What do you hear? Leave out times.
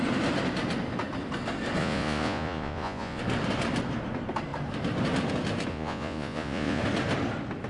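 Double-stack intermodal freight train's well cars rolling past close by.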